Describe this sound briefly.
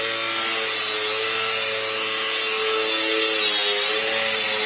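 Micro UMX Extra 300 electric RC airplane hovering nose-up: its small electric motor and propeller make a steady buzzing hum whose pitch wavers up and down as the throttle is worked to hold the hover.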